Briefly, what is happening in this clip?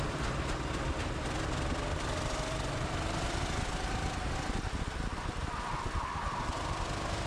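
Go-kart engine running flat out on track, heard from a camera mounted on the kart, its pitch climbing as it accelerates, under a heavy low rumble.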